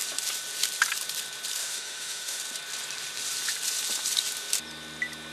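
Dry grass and vegetation rustling and crackling, with scattered small clicks, over a steady hiss. It stops abruptly near the end and leaves a faint low hum.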